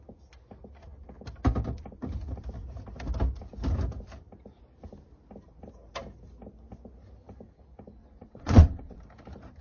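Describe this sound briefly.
Knocks, clicks and rattles of a Ford Territory ICC head unit being fitted into the dashboard and its plugs pushed home.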